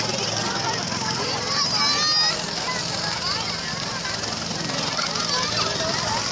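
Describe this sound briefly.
Helicopter rotor and engine drone from a low-flying helicopter under a crowd's loud chatter.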